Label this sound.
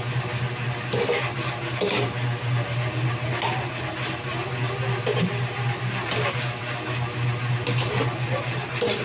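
spatula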